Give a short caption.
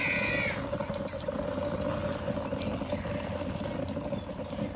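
Steady outdoor background of low rumble and a steady hum.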